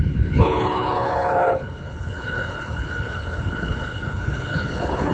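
Passenger train passing a grade crossing: one train horn blast of about a second, starting about half a second in, over the rumble of bi-level passenger cars going by, with the crossing bell ringing steadily. Near the end a diesel-electric locomotive's engine passes with a low drone.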